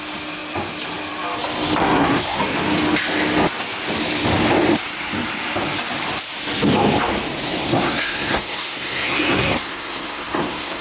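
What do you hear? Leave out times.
PP bottle making machine running: a steady hiss of compressed air from its pneumatics.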